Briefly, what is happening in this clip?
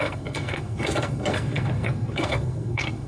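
Socket ratchet clicking in quick bursts as bolts are backed out of the van's floor platform.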